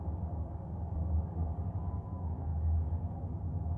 South Haven Lighthouse, South Haven, Michigan, USA - South Haven Lighthouse Geophone
Geophone recording from South Haven Lighthouse
Van Buren County, Michigan, United States, 23 July 2022